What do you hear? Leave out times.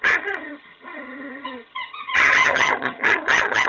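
A litter of 17-day-old puppies yipping, whining and squealing almost without pause, with small barks and growls mixed in.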